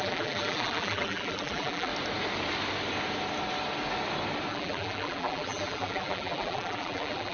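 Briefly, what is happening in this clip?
Detachable chairlift terminal machinery running with a steady low hum and mechanical drone as chairs pass through the terminal.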